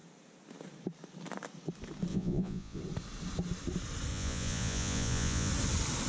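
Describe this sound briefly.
Rustling and rumbling handling noise on the camera's microphone.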